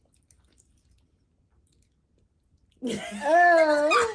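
Mostly quiet with a few faint clicks; about three seconds in, a woman lets out a long, wavering wordless groan of disgust as she eats a soaked Pop-Tart.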